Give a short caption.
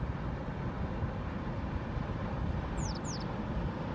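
Riverside ambience: a steady low rumble of wind and water.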